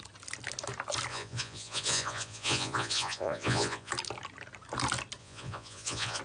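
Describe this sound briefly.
Hands squishing and pressing clear purple slime in a glass bowl: dense wet squelches and clicking pops.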